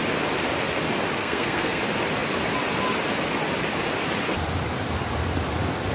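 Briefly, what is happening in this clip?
Fast-flowing floodwater rushing and churning, a dense steady noise.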